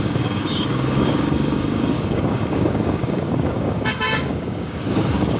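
Motorcycle engine running steadily while riding in traffic, with a vehicle horn honking once, for about half a second, a little past the middle.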